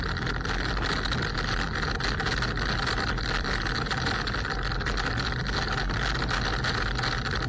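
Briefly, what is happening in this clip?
Steady, loud rolling noise of an IO Hawk Legend electric scooter riding over a gravel forest path, the tyre rumble and rattle picked up by a camera mounted low beside the wheel.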